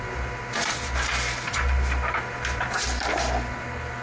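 HP Color LaserJet Pro MFP M477 colour laser printer running its mechanism: a low motor hum that swells and fades about once a second, with a string of sharp mechanical clicks and knocks.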